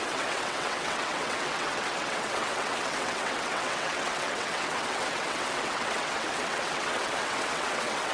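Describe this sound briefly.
X'Air microlight's engine and propeller running steadily on a ground run, heard as an even rush of noise. It is a static RPM check after a propeller pitch adjustment, in which the owner finds the engine short of power at only about 5900 rpm.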